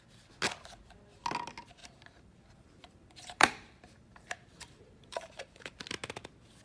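Hand-handling sounds on a cutting mat: small knocks and clicks of a scalpel, a block and paper being picked up and set down. The loudest is a sharp knock about three seconds in, and a quick run of light clicks comes near the end.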